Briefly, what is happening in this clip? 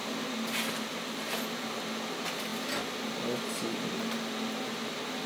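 Steady hum of a small motor or fan, with a few sharp clicks and knocks from tools being handled.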